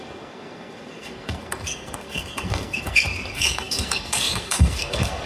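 Table tennis rally: the ball clicking rapidly off bats and table, starting about one and a half seconds in, with short squeaks and a heavy thud near the end.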